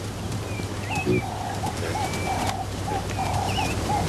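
Birds calling: one bird gives a short, low call over and over in a quick, even rhythm, starting a little after a second in, while other birds add a few higher chirps and warbles.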